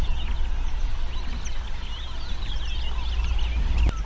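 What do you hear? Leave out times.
Birds chirping and twittering over a low rumble.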